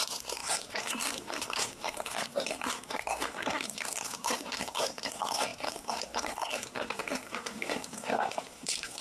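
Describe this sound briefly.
Close-up crunching and chewing of crisp fried cheese balls dipped in creamy sauce, a dense run of irregular crackles with brief pauses between bites.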